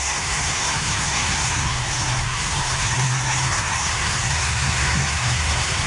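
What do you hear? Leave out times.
Steady rushing noise with a low engine hum under it that shifts in pitch now and then.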